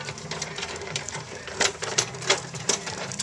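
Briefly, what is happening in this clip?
Oliver 1850 pedal tractor being pushed over cracked concrete, its wheels and body rattling with a run of irregular clicks and knocks.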